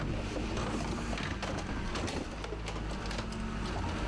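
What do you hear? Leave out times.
Hyundai HX180 excavator's diesel engine and hydraulics running under load while its grab tears parts from a scrap car, with repeated crunching, cracking and snapping of metal and plastic.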